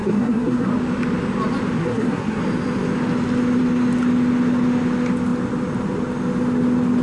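Electric trains at an underground station platform: a steady low electric hum over a rumbling background noise, echoing in the enclosed hall.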